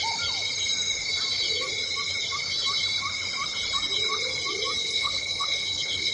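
Steady, high-pitched insect chorus running unbroken, with a bird repeating a short chirp about four times a second through the middle.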